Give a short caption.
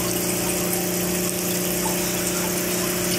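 Aquarium pump running: a steady hum with water trickling and pouring in the tank.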